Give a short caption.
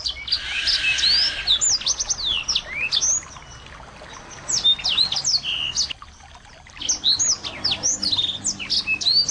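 Small songbirds chirping and twittering in rapid, high-pitched sweeping notes. They come in dense runs.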